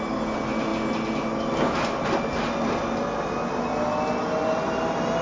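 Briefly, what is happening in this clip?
Public-transport vehicle running, heard from aboard.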